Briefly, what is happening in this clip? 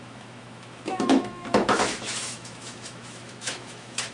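Intermittent knocks, clicks and scraping as model railroad scenery is pulled apart and handled.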